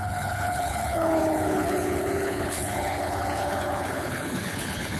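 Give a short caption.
Freight-train horn from a pair of GE CW44AC diesel locomotives, sounded in two long blasts.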